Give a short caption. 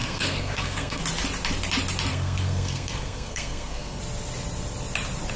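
Spoon stirring a thick spirulina powder drink in a glass, clicking against the sides.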